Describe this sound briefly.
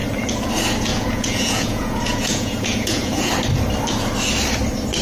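Y-shaped vegetable peeler scraping the skin off a green gourd in short, irregular strokes, with sharp clicks between them.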